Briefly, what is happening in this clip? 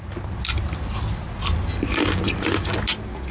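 Close-miked eating: biting and crisp, crunchy chewing of fruit and cookie, with many sharp clicks.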